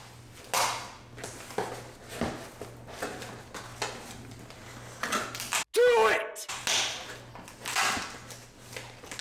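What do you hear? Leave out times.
Cardboard box and packaging being handled: scattered rustles and light knocks.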